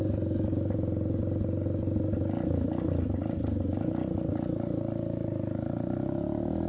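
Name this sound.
dirt bike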